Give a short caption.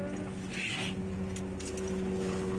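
Pack llamas in a stock trailer humming, a low drawn-out hum running through most of the moment with a few rising calls. Hooves and gear knock now and then on the trailer's metal floor and walls.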